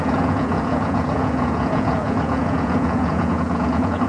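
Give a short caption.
Mud racing truck's engine running loudly at a steady pitch.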